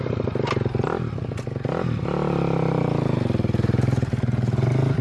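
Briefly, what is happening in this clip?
Honda CRF250 dirt bike's four-stroke single running as it rides off.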